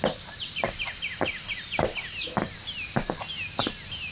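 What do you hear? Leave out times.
Summer outdoor ambience.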